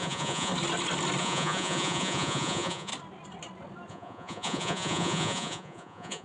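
Black domestic sewing machine stitching: a run of about three seconds, a short pause, then a second burst of stitching of about a second and a half.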